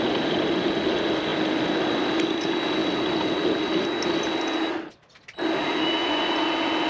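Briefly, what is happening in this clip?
Vevor MX400 mini lathe running with a steady motor whine while turning a part down in diameter ahead of threading with a die.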